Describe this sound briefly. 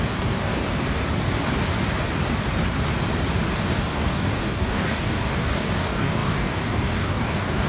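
Tanaro river floodwater rushing through flooded town streets: a steady, unbroken rush of fast-moving water.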